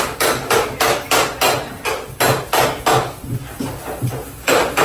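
Hammer blows on car body sheet metal, panel beating, at about three strikes a second, with a pause about three and a half seconds in before two more blows.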